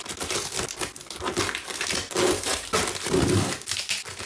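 Cardboard shipping box being opened and handled close to the microphone: a continuous run of crinkling, scraping and tearing noises as its flaps and packing are worked.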